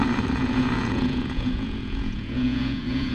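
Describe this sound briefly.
Dirt bike engine revving hard and easing off again and again as it is ridden around a motocross track, heard from a helmet camera, with noisy rushes and clatter from the ride over the rough ground.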